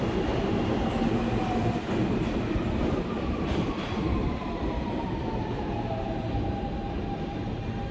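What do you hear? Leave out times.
R160 New York City subway train running into the station along the platform, with loud steady wheel-on-rail noise and clatter. Later, the traction motors' whine falls in pitch as the train slows.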